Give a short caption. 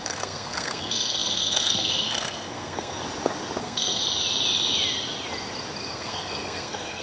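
Forest insects: a steady high-pitched insect tone throughout.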